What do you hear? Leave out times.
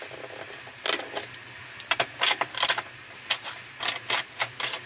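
Light metallic clicks and clinks of bolts and washers being handled and set by hand into the bolt holes of a hydro-extractor spin dryer's drum, loose and not yet tightened.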